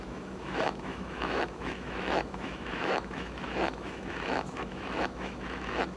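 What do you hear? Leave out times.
Close-up chewing of compressed cornstarch chunks: a crunching, rasping sound with each chew.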